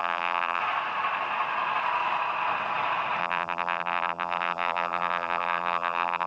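Model train running along layout track: a steady rolling noise of wheels on rail and drive motors, without any clear beat.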